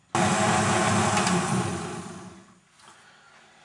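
Countertop jug blender switched on, blending a thick fruit smoothie at full speed for about two seconds, then winding down as it is switched off, the smoothie done.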